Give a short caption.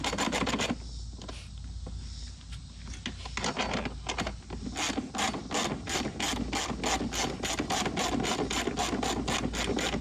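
Ratchet wrench clicking rapidly and evenly as a motorcycle subframe bolt is backed out.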